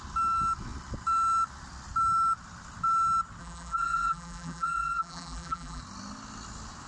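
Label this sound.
backup alarm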